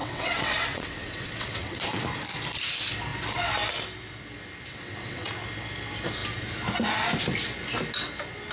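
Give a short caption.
Small metallic clinks and clicks from a wrench working loose a scooter's front axle nut.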